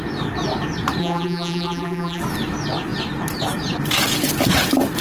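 Birds chirping, a rapid run of short high descending calls, several a second. About four seconds in this gives way to wet rubbing and squelching as stinging catfish are scrubbed with salt in a plastic tub, with a sharp knock about a second later.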